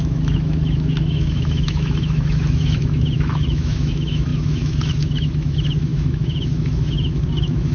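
Outdoor ambience: a steady low rumble with short, high chirps from a small animal repeating about twice a second, and a few faint clicks.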